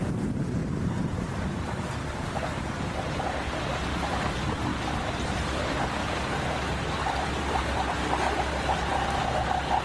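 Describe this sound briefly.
Outboard motor running steadily as a small boat travels across the lake, with water rushing past the hull and wind noise on the microphone.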